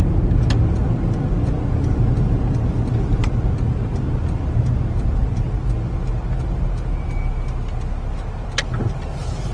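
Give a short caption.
Inside a moving car: steady low engine and road rumble while driving, with a few scattered small clicks.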